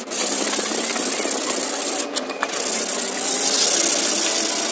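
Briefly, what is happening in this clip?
Wet sanding of a Honda CB125E's steel exhaust pipe by hand.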